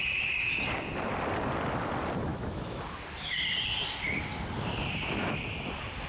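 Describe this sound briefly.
Indoor rental kart lapping on a smooth concrete track, heard onboard as a steady rumble and rush.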